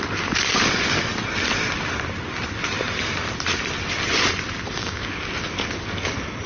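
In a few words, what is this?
footsteps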